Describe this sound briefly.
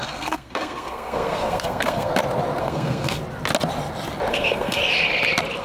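Skateboard wheels rolling over a concrete skatepark.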